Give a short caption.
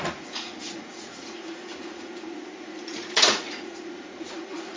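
Tools and parts being handled and set down on a workbench: a few knocks and clicks.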